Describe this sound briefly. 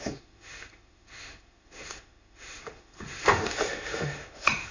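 Light rustling and clicking as the cables and plastic alligator clamps of a 12 V battery charger are handled on a desk mat.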